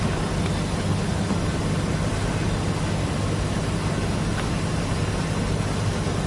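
A steady, unchanging hiss with a low hum underneath, and a faint click a little past the middle.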